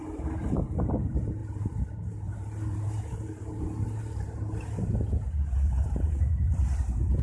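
1989 Yamaha 40 hp two-stroke outboard running with the boat under way, its low hum growing louder about four and a half seconds in. Wind buffets the microphone, and there are scattered thumps as the aluminum hull meets the chop.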